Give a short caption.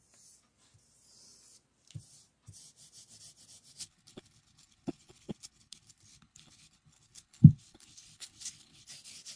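A plastic fidget spinner handled and spun on a sheet of paper, making a fast scratchy rubbing against the paper, with light taps throughout.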